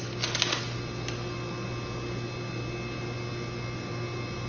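A brief papery rustle and crackle of a Steri-Strip envelope being peeled open, just under half a second in, with a faint tick about half a second later. A steady low electrical hum runs underneath.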